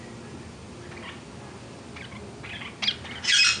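Lineolated parakeets giving a few faint chirps, then one loud squawk near the end, about half a second long.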